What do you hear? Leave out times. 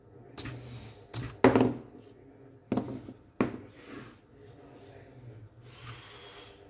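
Scattered clicks, knocks and rattles of a Makita HP347DW cordless hammer drill being handled and taken apart by hand, its clutch ring and gearbox front coming off.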